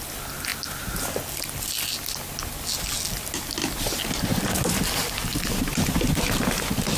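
Kittens eating food from a bowl: faint, irregular chewing clicks that come thicker about halfway through.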